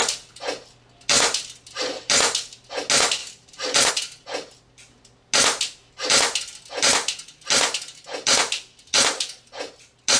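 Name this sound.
airsoft pistol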